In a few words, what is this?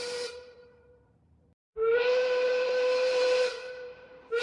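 train whistle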